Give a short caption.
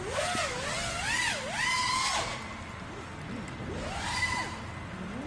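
Quadcopter's four brushless motors and propellers whining in flight, the pitch sliding up and down with the throttle.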